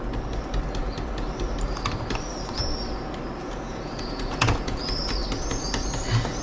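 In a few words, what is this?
keyboard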